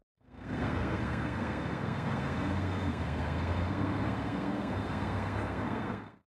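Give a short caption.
Sports cars driving past on a city street in three short clips, each with a steady low engine note over tyre and traffic noise, and each cutting off abruptly. One of the cars is a McLaren convertible.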